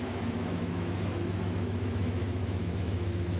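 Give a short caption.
Amtrak Pacific Surfliner passenger train rolling slowly past close by, its cars' wheels on the rails over a steady low diesel drone.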